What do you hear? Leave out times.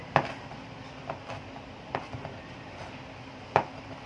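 Kitchen knife chopping fried chicken on a plastic cutting board.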